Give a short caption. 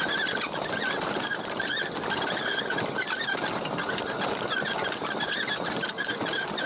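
RC truck's electric motor and gears whining steadily as it drives, wavering slightly, over a continuous crunching rattle from the wheels and towed trailer on a dirt track.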